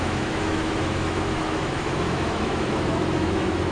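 Case IH Steiger four-wheel-drive tractor's diesel engine running steadily as the tractor drives by, a deep, even drone with a hum above it that strengthens slightly about a second in.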